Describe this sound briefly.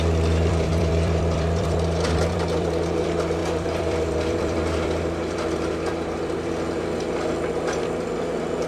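John Deere 1025R compact tractor's three-cylinder diesel engine running steadily as it drives a rear King Kutter PTO rotary tiller through hard soil.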